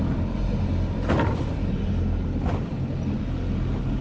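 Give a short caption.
Sailing yacht's engine running steadily as the boat motors along, over wind and water noise.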